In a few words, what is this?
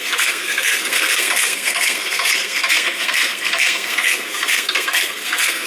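chaff cutter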